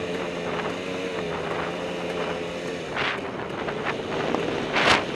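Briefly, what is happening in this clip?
Two-stroke enduro dirt bike engine running at a steady, light throttle as the bike rolls down a rocky, rutted trail, with sharp knocks from stones and ruts hitting the wheels and suspension.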